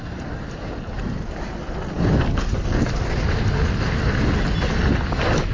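Wind rushing over a GoPro's microphone as a mountain bike is ridden, with a low rumble from the ride that grows louder about two seconds in and a few faint knocks.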